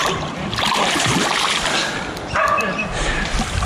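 Hooked carp splashing at the surface close to the bank as it is played in. Two short whining calls sound, one at the start and one about two and a half seconds in.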